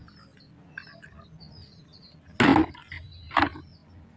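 Sharp clacks of plastic toy vehicles being handled: two close together about two and a half seconds in, then a weaker one a second later.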